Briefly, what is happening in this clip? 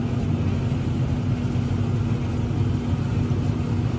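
Steady low machinery rumble and hum of a tractor engine and forage harvester chopping corn silage alongside, heard from inside the tractor cab.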